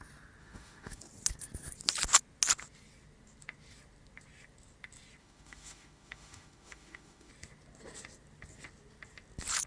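Oil pastel strokes scratching across paper on a tabletop, in a short burst of quick strokes about one to three seconds in, then only faint occasional scrapes.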